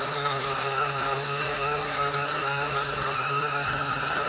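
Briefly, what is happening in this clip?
Syma X8HG quadcopter's motors and propellers, picked up by its own onboard camera: a loud, steady whine while it hovers.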